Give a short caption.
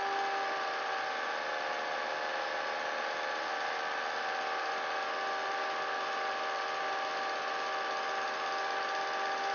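Steady whine of a small motor.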